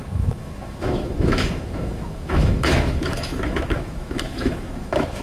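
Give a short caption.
Clatter and knocks on a metal dumpster as a person climbs onto it.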